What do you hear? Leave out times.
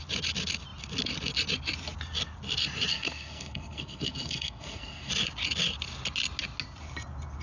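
A screwdriver blade scraping an old paper gasket off a metal pump seal plate in irregular short strokes.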